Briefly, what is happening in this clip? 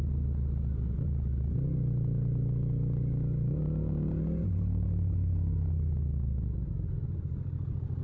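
Yamaha MT-07's 689 cc parallel-twin engine under way, heard from the rider's seat.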